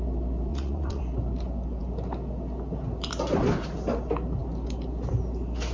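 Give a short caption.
A child's quiet mouth sounds as she sucks and bites at a soft lychee pudding ball.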